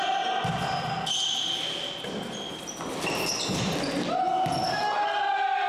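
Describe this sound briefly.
Volleyball rally in a sports hall: the ball struck and hitting the floor, and sneakers squeaking on the court with short high squeaks. Players' voices call out.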